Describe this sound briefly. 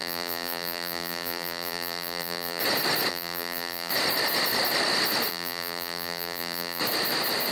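Evening insect chorus of crickets.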